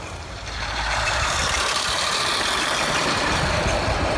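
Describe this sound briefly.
Battery-powered Lima 4F model train with three coaches running on outdoor garden track.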